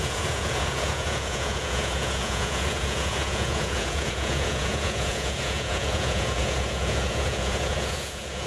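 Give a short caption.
Diesel locomotive engine idling steadily while it is turned on a turntable.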